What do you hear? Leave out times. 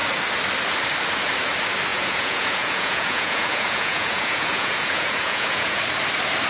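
Rushing water of a rocky stream, a steady full rush over boulders.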